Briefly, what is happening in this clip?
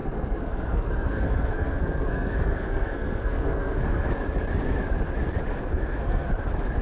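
Motorcycle under way at a steady cruising speed: engine running under a continuous low rumble of wind and road noise.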